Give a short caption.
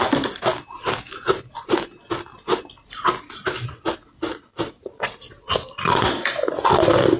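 Close-miked crunching of carbonated ice being bitten and chewed.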